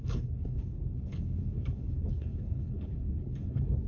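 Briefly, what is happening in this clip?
Car cabin noise while driving on a wet road: a steady low rumble from the tyres and engine, with scattered sharp ticks and clicks at irregular intervals.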